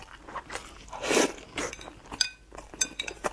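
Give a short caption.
Close-miked eating sounds.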